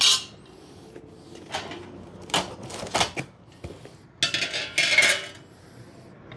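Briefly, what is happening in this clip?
Steel solar-panel mounting rails and brackets clanking and scraping as they are lifted out of a cardboard box and set down on a concrete floor.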